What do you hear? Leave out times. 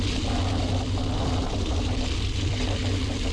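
Mountain bike on Maxxis XC race tyres riding through wet, muddy trail: a steady low rumble of wind and trail noise with the wet hiss and spatter of tyres through mud.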